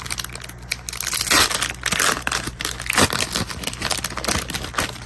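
Foil Pokémon booster pack wrapper being torn open and crinkled as the cards are pulled out: a dense run of short crackles and rips, the loudest about one and a half seconds in.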